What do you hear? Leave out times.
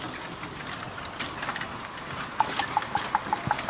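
Hoofbeats of a single horse pulling a four-wheeled marathon carriage at speed.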